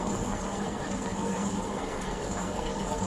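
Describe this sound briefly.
Steady running water in a goldfish aquarium, with a faint constant hum beneath it.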